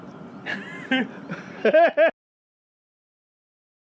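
A person laughing in a few short bursts over faint outdoor background, ending in a quick run of three; then the sound cuts off abruptly to silence a little over two seconds in.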